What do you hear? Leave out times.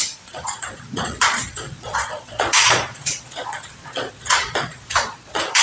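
Table tennis multiball drill: a quick, irregular run of sharp clicks as balls are fed onto the table, bounce and are struck by paddles.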